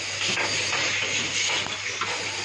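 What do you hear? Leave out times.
Automated switch assembly machine running, with rapid, irregular clicking and clatter from its tooling and the parts it places, over a steady hum. Compressed air hisses throughout from its pneumatic actuators.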